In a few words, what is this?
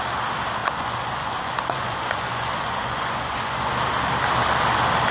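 ambience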